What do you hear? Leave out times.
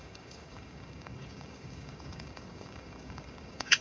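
Light rain pattering steadily, with faint scattered drop ticks.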